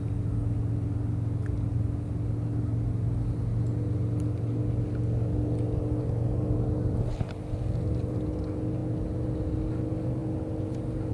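Steady hum of a boat motor running at a constant pitch, with a low rumble underneath and a couple of faint clicks.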